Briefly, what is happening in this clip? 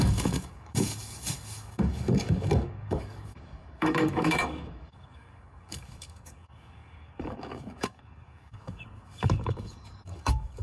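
Rustling of clothes and a plastic bag, with scattered thuds and sharp knocks, as gear is handled and packed inside a pickup truck's cabin.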